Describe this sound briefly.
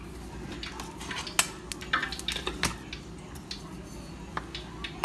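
Metal salmon can tapping and scraping against a plastic mixing bowl as the fish is shaken out of it: a scatter of light clicks and knocks.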